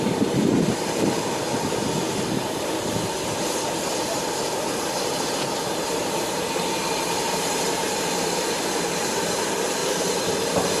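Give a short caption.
BR Standard Class 2 2-6-0 steam locomotive 78018 and a brake van rolling slowly past, the steam hiss and running noise growing steadily louder as the engine comes alongside.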